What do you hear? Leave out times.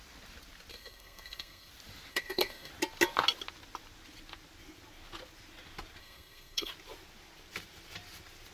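Light metallic clinks and knocks of a small metal teapot, its lid and a kettle being handled.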